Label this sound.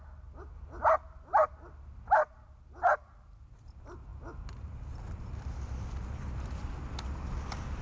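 dog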